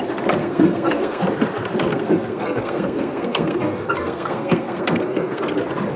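A pedal boat under way: its paddle wheel churns the water with a steady rough splashing. Irregular clicks and short high squeaks run all the way through it.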